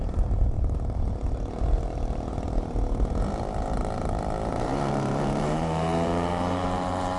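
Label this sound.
model airplane engine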